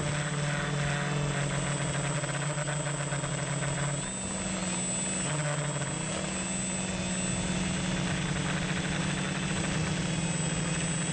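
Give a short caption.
Multirotor drone's electric motors and propellers buzzing steadily, with a thin high whine above. The motor pitch dips and rises briefly several times.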